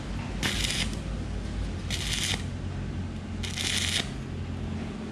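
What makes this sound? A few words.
arc welder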